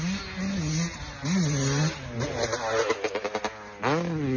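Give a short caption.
Dirt bike engines revving hard and easing off again and again, the pitch rising and falling with the throttle. The sound breaks off suddenly several times as one run gives way to the next.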